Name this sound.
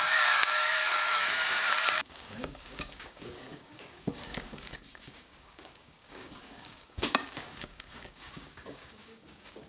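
electric motor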